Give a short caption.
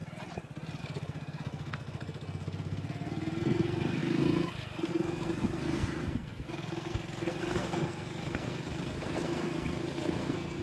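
Small commuter motorcycle engine running under way, with road and wind noise.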